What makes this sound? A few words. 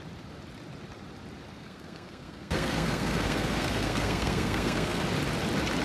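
rain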